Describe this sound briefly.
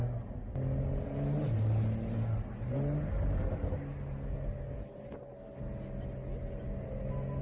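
Porsche 911 (992) Carrera 4S twin-turbo flat-six exhaust heard from the open-top cabin while driving. The engine note climbs and drops again and again as the car pulls and changes gear, over steady wind and road rumble.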